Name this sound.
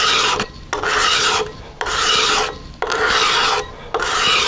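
wood scraper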